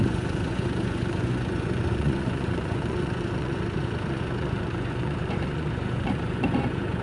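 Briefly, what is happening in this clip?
Land Rover Discovery's engine running steadily at low revs as the 4x4 crawls slowly over rough forest ground, with a few brief knocks.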